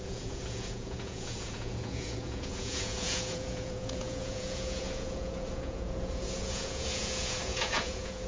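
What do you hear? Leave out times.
Steady hum inside a moving gondola cabin travelling along its cable: a constant mid-pitched tone over a low rumble.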